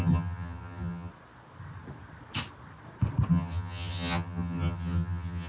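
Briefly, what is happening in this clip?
Clear acrylic stamp block knocked on an ink pad and pressed onto cardstock on a craft mat.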